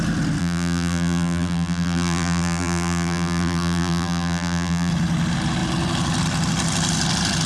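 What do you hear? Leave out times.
Offshore go-fast powerboat's inboard engines running at low speed through exhaust pipes out the transom.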